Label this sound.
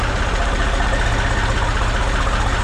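tractor engine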